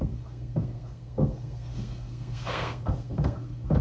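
Dry-erase marker writing on a whiteboard: a run of faint taps and short strokes, with one longer scratchy stroke just under three seconds in, over a steady low hum.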